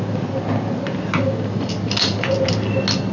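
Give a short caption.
Small plastic parts of a JBL Flip 2 speaker being handled during disassembly: a scatter of short, sharp clicks and light scrapes.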